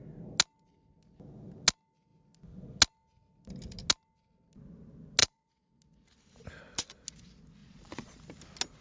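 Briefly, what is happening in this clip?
A Daystate Red Wolf PCP air rifle firing slugs.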